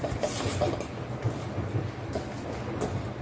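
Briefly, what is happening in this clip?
Hands kneading soft naan dough in a stainless steel bowl: irregular soft knocks and scrapes of dough and fingers against the metal, over a steady low hum.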